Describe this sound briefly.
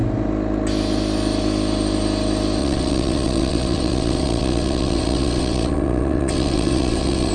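Steady motor hum with a low drone.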